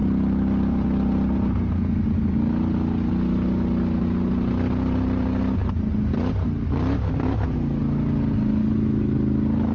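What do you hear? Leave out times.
Polaris Sportsman High Lifter ATV's engine running while riding, its note rising and falling with the throttle.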